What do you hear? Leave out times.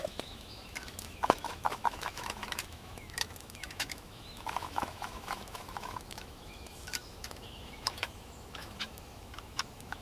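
Wood campfire crackling with sharp, irregular pops.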